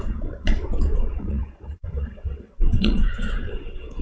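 Computer keyboard being typed on: scattered short keystroke clicks, with a brief gap about halfway through and a quicker run of keystrokes after it.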